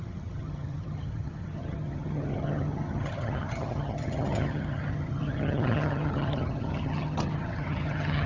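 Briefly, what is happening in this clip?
Propeller airplane flying overhead.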